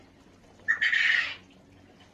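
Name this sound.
bird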